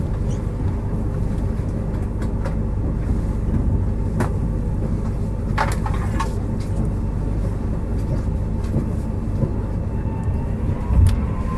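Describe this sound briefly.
In-car running sound of a JR Hokkaido 721 series 4000-subseries electric train with Toshiba GTO inverters: a steady low rumble of wheels on rail.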